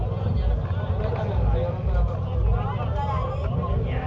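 Voices of several people at once, talking or praying, over a steady low rumble.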